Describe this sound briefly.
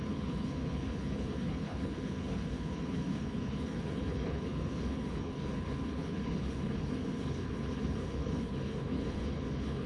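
A garage blower fan running steadily, giving a low rushing noise with a faint thin whine above it.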